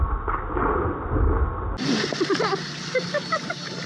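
A splash as a person flips backward into a swimming pool, followed about two seconds in by bursts of laughter.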